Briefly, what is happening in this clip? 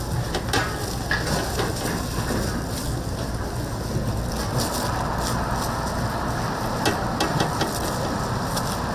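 Tteokgalbi (Korean short rib patties) sizzling steadily as they cook.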